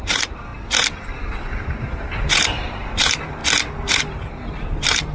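Camera shutter clicking, single frames fired at uneven intervals, about seven clicks in a few seconds.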